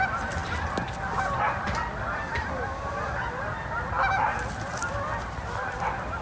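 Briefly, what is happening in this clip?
A flock of geese honking, with many short calls overlapping in a steady, continuous chorus.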